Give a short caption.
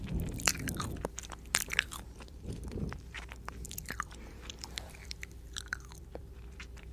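Close-miked ASMR mouth sounds.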